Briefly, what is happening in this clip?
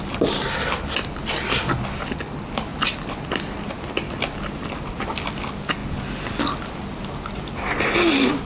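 Eating tiramisu French toast up close: a wooden fork clicks and scrapes on a wooden cutting board as it cuts through the soft, cream-soaked toast, with bites and chewing. Sharp clicks come throughout.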